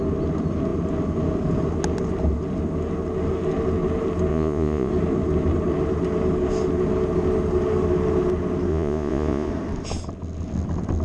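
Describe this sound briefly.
Mountain bike on the move, heard from a handlebar-mounted camera: steady wind and tyre rumble.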